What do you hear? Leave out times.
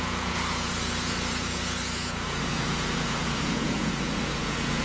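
Hot-water pressure washer spraying a semi-tractor's wheels and chassis: a steady hiss of spray over a constant engine hum.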